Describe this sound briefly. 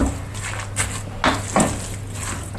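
A spoon stirring minced meat with spinach and fenugreek leaves in a cooking pot. Irregular knocks and scrapes of the spoon against the pot.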